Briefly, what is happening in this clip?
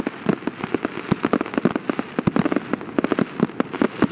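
Ground-launched fireworks going off in a rapid, dense crackle of pops and bangs.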